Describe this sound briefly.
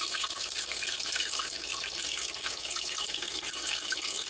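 Aquarium water trickling and dripping steadily: a constant hiss with a fine patter of tiny drips.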